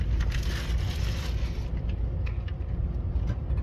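Steady low rumble of a train carriage interior, with rustling and scraping noise over the first two seconds.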